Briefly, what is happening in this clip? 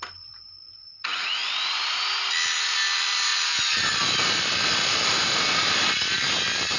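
A few light knocks from handling.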